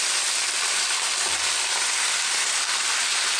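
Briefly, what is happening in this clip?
Steady sizzling from a frying pan as raw chicken drumsticks are added to sautéed garlic and onion.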